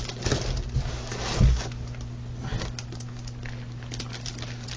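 Plastic bag wrapping a new laptop crinkling and rustling as it is handled and lifted out of its box, with one dull thump about one and a half seconds in.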